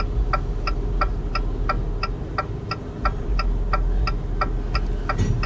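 Railroad grade-crossing bell dinging steadily, about three strikes a second, over the low rumble of a passing freight train.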